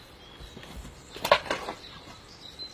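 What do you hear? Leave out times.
A newborn foal going down onto straw bedding.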